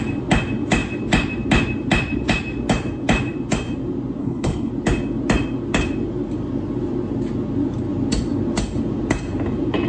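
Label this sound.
hammer and anvil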